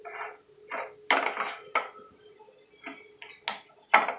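A utensil scraping cold, stiff peanut butter out of a jar, in a series of about eight short scrapes and clinks.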